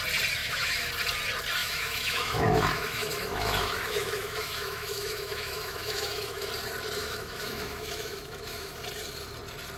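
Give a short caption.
Hand-milking of a buffalo.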